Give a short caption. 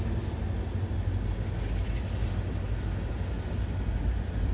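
Freight cars (covered hoppers, boxcars and tank cars) rolling steadily past close by, a heavy low rumble with wheels clattering over the rail joints.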